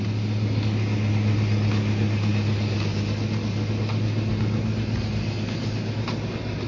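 Engine of road-construction machinery running steadily: a low, even drone that eases off a little in the second half.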